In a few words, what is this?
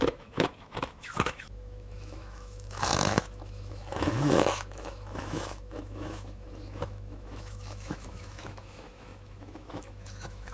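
ice eating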